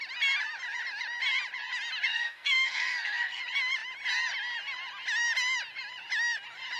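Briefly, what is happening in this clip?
A large flock of laughing gulls calling close up: many birds at once, dense overlapping calls with no break.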